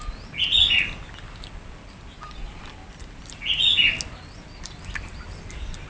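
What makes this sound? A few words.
monkey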